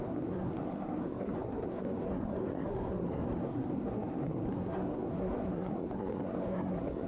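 Loud, steady wind buffeting and rumble on a moving camera's microphone, a dense low noise that stays at the same level throughout.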